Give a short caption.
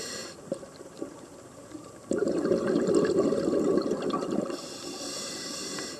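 Scuba diver breathing through a regulator underwater.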